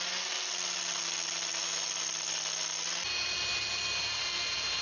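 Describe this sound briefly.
Power-tool wire wheel spinning against the steel head of a rusty claw hammer, brushing off rust with a steady whine and hiss.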